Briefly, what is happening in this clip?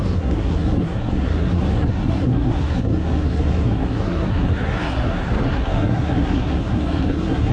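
Steady driving noise from a road vehicle at cruising speed: a continuous low engine drone mixed with tyre and wind noise.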